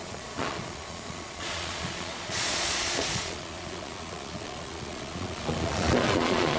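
Steam hissing from between and beneath the coaches of a standing steam-hauled train, over a low rumble. A sharper, louder hiss lasts about a second from about two and a half seconds in, and a broader, louder rush of steam builds near the end.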